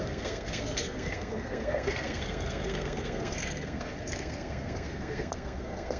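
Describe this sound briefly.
City street ambience: a steady low rumble of traffic with faint, indistinct voices of passers-by and a few light clicks.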